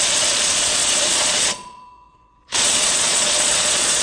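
Cordless impact driver hammering on a 5/8 in socket against the mower's PTO clutch bolt, in two long runs: one stops a little under two seconds in and the next starts about a second later. The bolt does not break loose.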